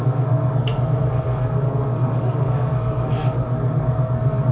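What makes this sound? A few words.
hum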